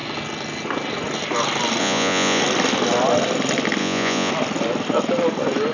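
Radio-controlled P-51 Mustang model's O.S. 95 engine running as the plane comes in to land, growing louder about halfway through as it nears.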